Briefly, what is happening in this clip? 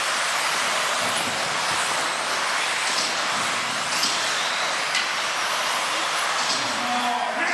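A pack of 1/10-scale 2WD modified-class electric RC buggies racing together on carpet, their motors and tyres making a steady high rush with no single engine note.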